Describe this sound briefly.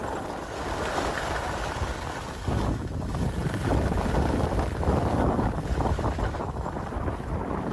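Wind buffeting the phone's microphone while skiing downhill, a rough, rumbling rush with the hiss of skis on packed snow.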